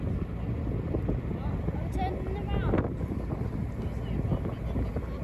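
Wind buffeting the microphone on a boat at sea, a steady rumble, with brief indistinct voices in the background about two to three seconds in.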